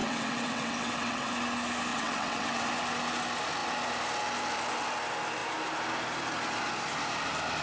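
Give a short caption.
Diesel railcar of the Kanto Railway Joso Line, single car 2404, running at a station platform.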